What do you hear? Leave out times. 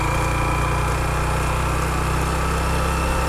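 Motorcycle engine running steadily as the bike rides along.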